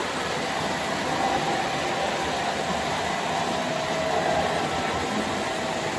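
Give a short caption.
Model freight train cars rolling past on the track close by: a steady rolling rumble of the wheels on the rails.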